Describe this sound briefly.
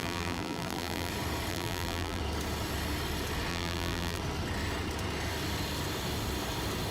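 Powered wood lathe running while a flat chisel cuts a spinning wooden leg: steady, loud motor noise mixed with the scraping hiss of the blade shaving wood.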